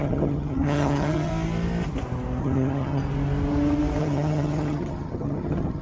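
Chevrolet Camaro engine revving as the car accelerates. Its pitch climbs steadily for about four seconds, with a short break about two seconds in, then falls away.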